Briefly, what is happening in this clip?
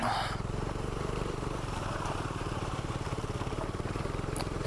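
Motorcycle engine running steadily at low speed up a rough, rocky dirt track, with a few sharp knocks and clatter from stones and the bike jolting over the ruts.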